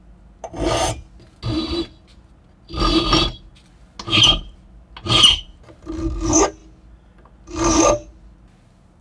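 Flat hand file rasping across the edge of a small metal part clamped in a bench vise: eight strokes about a second apart, the two in the middle the loudest.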